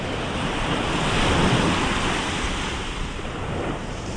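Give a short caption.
Small sea waves breaking and washing up a sandy beach.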